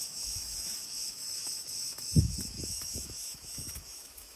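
Steady high insect chorus. A thump comes a little before halfway, followed by soft scuffing.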